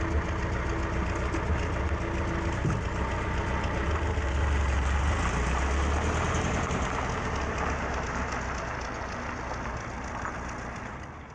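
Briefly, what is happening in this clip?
Air-cooled flat-four engine of a Volkswagen Type 3 Notchback idling steadily.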